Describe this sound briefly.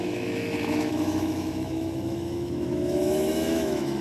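MotoGP race motorcycles passing at speed on the track, one after another. The engine note climbs through the gears and drops back again and again.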